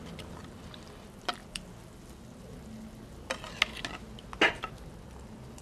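A spoon scooping sardines from a clay bowl and dropping them into a clay pot of boiling tomato broth: a few soft clicks and small splashes, the sharpest about three and four seconds in, over a faint steady hiss.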